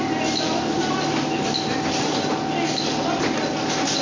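Demtec potting machine and Urbinati RW8 transplanter line running at production speed: a steady conveyor and motor hum with a constant tone, light clatter of pots and mechanism, and a short high blip repeating about every second and a bit.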